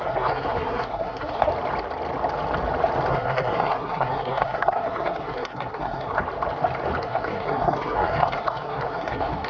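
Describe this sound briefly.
Steady rush of running water, a continuous trickling, splashing flow with no pauses.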